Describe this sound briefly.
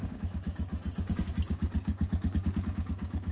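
A Yamaha TTR dirt bike's single-cylinder four-stroke engine, just started, idling with even, rapid firing pulses. It starts up easily and runs steadily.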